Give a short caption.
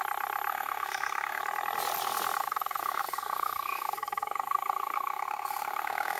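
Electric motors of RC scale crawler trucks whining steadily as they crawl, the pitch bending now and then with the throttle.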